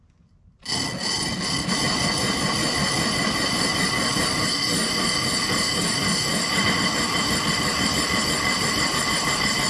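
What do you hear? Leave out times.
Cordless drill running slowly, its glass-drilling bit grinding into a glass bottle.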